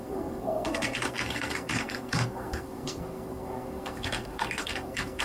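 Typing on a computer keyboard: a run of irregular keystrokes, with two louder key strikes about one and a half seconds in.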